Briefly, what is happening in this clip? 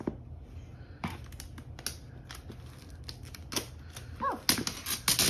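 Small scissors snipping at packing tape on a plastic toy egg, a series of sharp clicks.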